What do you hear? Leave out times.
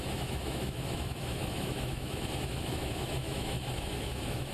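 Steady rush of airflow noise inside a glider cockpit in flight, with a constant low hum underneath and no break throughout.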